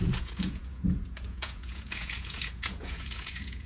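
Plastic laptop keyboard parts, the key frame and its thin mylar membrane sheets, crinkling and crackling as they are handled, in irregular clicks.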